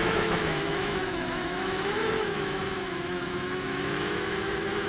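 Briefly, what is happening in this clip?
FPV hexacopter's six brushless motors and propellers whining, the pitch swooping up and down as the throttle changes. Wind buffets the onboard camera's microphone in gusts, and a steady high-pitched tone runs underneath.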